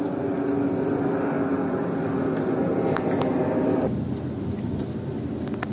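An engine running with a steady hum; its higher part drops away about three and a half seconds in, leaving a lower rumble, with a couple of faint clicks.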